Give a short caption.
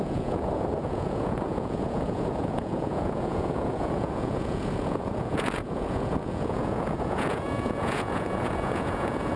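Wind rushing over a camera mounted on a flying model aircraft as it takes off and climbs, over the steady drone of its motor.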